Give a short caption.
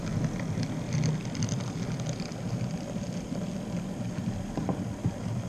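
N-scale model freight train running along the layout's track.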